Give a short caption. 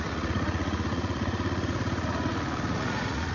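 Yamaha ATV's engine running as the quad is ridden at low speed.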